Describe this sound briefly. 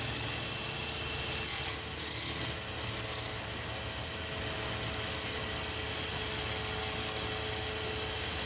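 Wood lathe turning a wooden spindle while a hand-held chisel cuts into it: continuous scraping noise of the cutting edge peeling off shavings, swelling and easing as the tool is worked along, over the steady hum of the lathe's motor.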